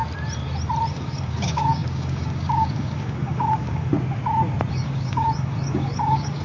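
Birds calling: one bird repeats a short call at an even pace, a little more than once a second, while another chirps in quick runs of high notes, over a steady low hum.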